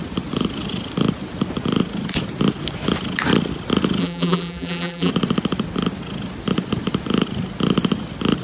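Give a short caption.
A cat purring steadily while its claws are trimmed, with a few sharp clicks from the nail clippers.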